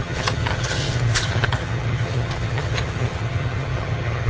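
Steady low hum of kitchen background noise, with a few light clicks and taps in the first two seconds and one more about three seconds in.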